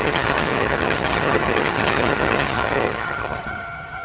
On the railroad crossing, The train runs through, Traffic sound
Zoom H6 +Rode NT4
Changhua County, Taiwan, 15 February 2017